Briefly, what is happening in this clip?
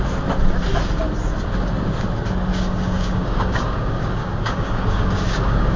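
Mercedes-Benz Citaro C2 city bus's diesel engine idling at a stop.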